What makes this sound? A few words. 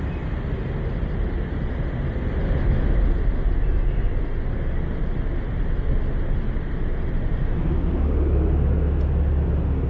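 ferry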